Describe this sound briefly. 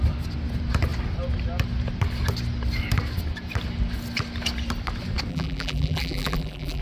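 A basketball bouncing on an outdoor concrete court during a pickup game, with sharp, irregular thuds throughout. Players' voices call out in the background.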